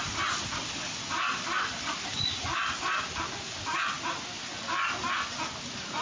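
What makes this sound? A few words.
poultry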